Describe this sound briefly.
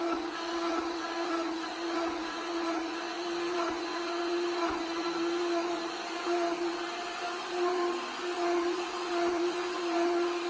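Electric power carving tool, such as a rotary grinder, running continuously with a steady whine and a hissing grind. Its pitch shifts slightly and its loudness swells now and then as it works the wood.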